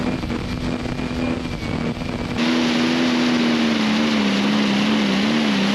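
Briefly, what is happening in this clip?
Pro stock pulling tractor's turbocharged diesel engine running hard under load, its note and a high whistle climbing slowly in pitch.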